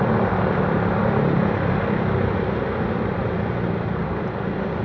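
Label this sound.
aircraft engine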